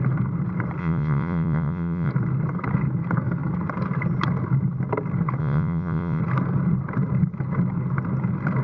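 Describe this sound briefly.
Steady rumble and rattle of a mountain bike ride over rough village streets, heard through an action camera's housing, with a few sharp knocks from bumps.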